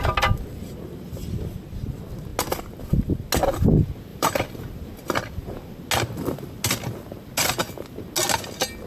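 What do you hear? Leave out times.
A metal spade working stony soil: irregular sharp clicks and knocks of the blade and stones striking each other.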